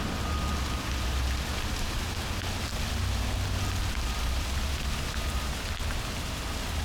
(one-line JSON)
{"title": "dead end, Trieste, Italy - cat, wind, poplar tree", "date": "2013-09-09 17:45:00", "latitude": "45.61", "longitude": "13.79", "altitude": "4", "timezone": "Europe/Rome"}